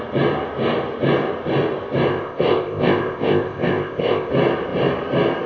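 O scale model Santa Fe Northern 4-8-4 steam locomotive's onboard sound system chuffing at a steady rhythm, about two chuffs a second, as it runs.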